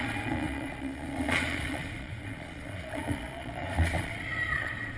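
Ice hockey skates scraping and carving on rink ice, with two sharp scrapes, one at the start and one about one and a half seconds in, and a few light knocks of sticks and puck.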